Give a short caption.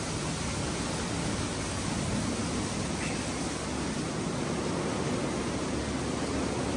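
Istobal M9+ gantry car wash running its sealant stage: a steady rush of water spray and wash brushes working over the car.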